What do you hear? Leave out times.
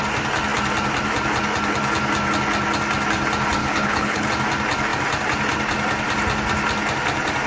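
Compact children's electric sewing machine running continuously as fabric is stitched, a steady motor whir with a fast, even stitching chatter.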